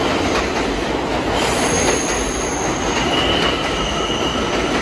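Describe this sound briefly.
An R142/R142A New York City subway train rumbling along the track at close range.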